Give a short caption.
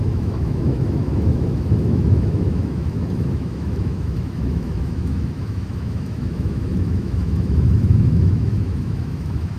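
Rain falling steadily.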